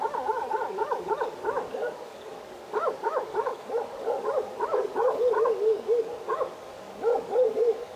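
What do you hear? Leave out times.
Several domestic dogs barking and howling together, their calls overlapping in bouts.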